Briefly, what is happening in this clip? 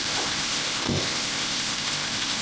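Barbecue-sauced chicken and onions sizzling steadily in a hot cast iron skillet, with a steady low hum underneath.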